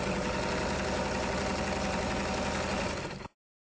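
A machine running steadily with a fast, even mechanical rattle, which stops abruptly about three and a half seconds in.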